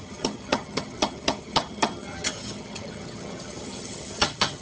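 A metal spatula is struck down onto a large flat metal griddle, chopping green chilies. It makes sharp clacks about four a second for over two seconds, then three more near the end, over a steady hiss.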